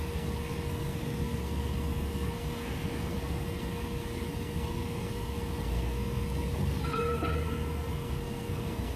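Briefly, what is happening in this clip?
Steady machinery hum with a constant mid-pitched tone, and a low rumble that swells now and then.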